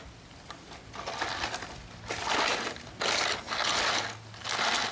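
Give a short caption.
Gravel crunching and scraping in irregular bursts as a toy front loader's bucket digs and pushes through loose driveway gravel.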